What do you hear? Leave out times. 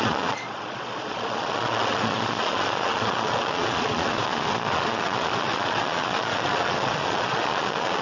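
Heavy rain pouring steadily on foliage and waterlogged ground, a dense continuous hiss.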